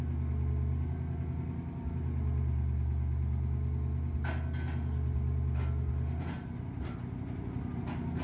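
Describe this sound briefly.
Engine of an International log truck running steadily while its knuckle-boom log loader works.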